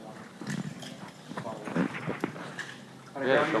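Footsteps in flip-flops on a hard floor: a handful of light, uneven clacks. A man starts talking near the end.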